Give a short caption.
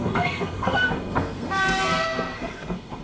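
HO-scale model trains running on the layout's track: a steady rumble and rattle of small wheels over rail joints and points, with scattered squeals.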